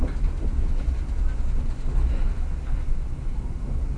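Passenger train running, heard from inside the carriage: a steady low rumble.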